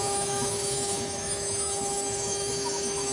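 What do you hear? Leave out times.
STYLECNC STM1325-R1 CNC router spindle running at a steady high whine while its bit cuts circular grooves into EVA foam.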